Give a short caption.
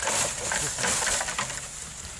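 Dry bamboo leaves and twigs crackling and snapping underfoot, in scattered short bursts as something moves through the leaf litter.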